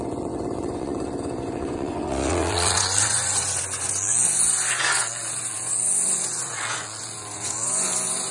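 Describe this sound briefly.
Stihl gas string trimmer running.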